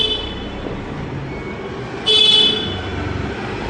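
Two short horn toots: the first fades out just after the start, the second comes about two and a half seconds in, over faint steady background noise.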